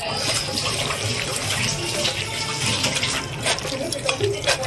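A hand mixing moong sprouts, pomegranate and grated coconut in a steel bowl: a steady rustling, squelching hiss with a few sharper knocks against the bowl.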